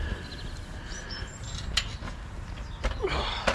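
Rumble and knocks of an action camera being handled and carried around outdoors, with wind on the microphone and a few faint high chirps in the background.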